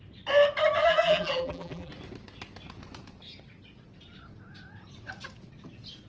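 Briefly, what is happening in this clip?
Backyard chickens.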